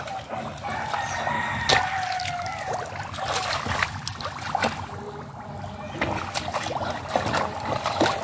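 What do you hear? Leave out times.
Splashing and squelching of bare feet and hands in shallow muddy water, with short sharp splashes scattered throughout.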